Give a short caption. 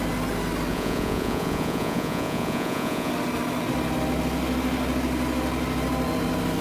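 Cessna 180 floatplane's piston engine and propeller droning steadily in cruise flight, heard from inside the cabin.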